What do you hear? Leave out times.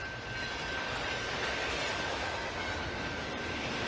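A double-stack intermodal container train rolling past at close range: a steady rumble of wheels on rail, with a thin, steady high-pitched tone held throughout.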